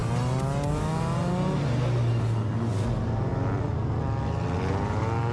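Endurance race cars accelerating past, their engines revving up twice in rising sweeps over a steady low drone of other engines.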